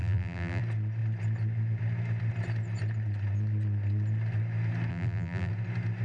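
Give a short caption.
Off-road race vehicle's engine running loud and steady under power, heard from inside the caged cockpit, its pitch shifting briefly a couple of times. Frequent short knocks and rattles from the chassis over rough ground.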